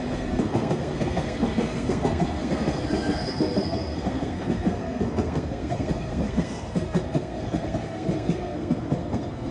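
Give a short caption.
A train rolling past close by, its wheels clicking over rail joints in a fast, even rhythm.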